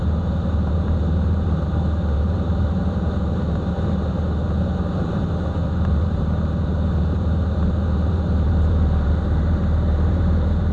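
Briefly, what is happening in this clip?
Mustang II light aircraft's piston engine and propeller droning steadily in flight, heard from inside the cockpit.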